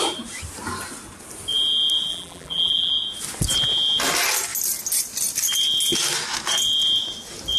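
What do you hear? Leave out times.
Fire alarm sounding in loud, high-pitched beeps in groups of three with a pause between groups.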